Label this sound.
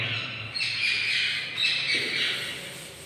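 bird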